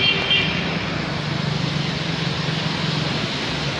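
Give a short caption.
Vehicle traffic on a flooded road: a steady low engine hum under a hiss of water and tyres, as a motorcycle rides through knee-deep floodwater.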